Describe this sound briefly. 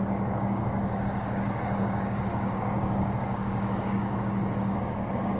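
An engine running steadily at constant speed, with a low, even hum.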